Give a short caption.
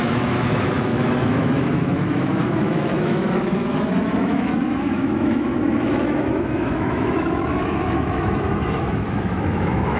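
Caterpillar TH83 telehandler's diesel engine working hard under load as the machine climbs out of a ditch.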